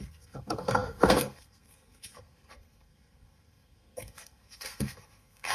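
Cotton fabric scraps rustling as they are handled and smoothed flat by hand, louder about half a second in and again near the end, with a few light taps in between.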